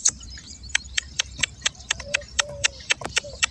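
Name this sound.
francolin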